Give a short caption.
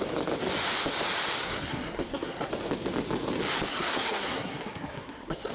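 Aerial fireworks going off in quick succession: a dense, rapid crackle of bursts and pops.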